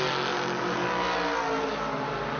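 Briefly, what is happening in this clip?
A drag racing car's engine accelerating down the strip.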